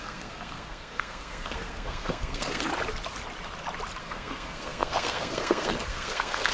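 Water sloshing and splashing around legs wading through a shallow stream, in uneven surges over the steady flow of the stream.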